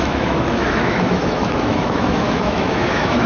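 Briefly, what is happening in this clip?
Shopping-mall ambience: a steady background hum with a faint murmur of distant voices in a large indoor hall.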